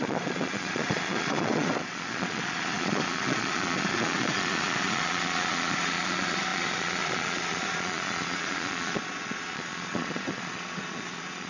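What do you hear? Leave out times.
Diesel engines of a Caterpillar Challenger 45 crawler tractor and a pull-type cement spreader running steadily as the rig passes.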